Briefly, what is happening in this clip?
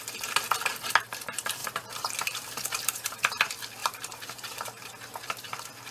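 Wooden spatula beating thick choux pastry dough in a stainless steel saucepan.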